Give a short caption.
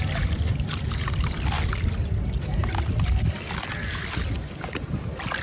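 Hands crumbling a large gritty sand-cement chunk over a tub of water, with loose grit trickling into the water and the wet chunk dunked and sloshed. There are scattered sharp crunches.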